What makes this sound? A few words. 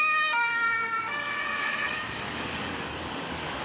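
ambulance siren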